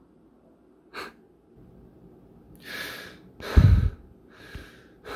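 A man breathing hard in short, audible breaths, with a loud voiced gasp about three and a half seconds in.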